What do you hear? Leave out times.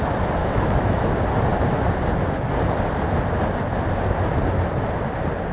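Daihatsu Feroza 4x4 driving along a dirt road.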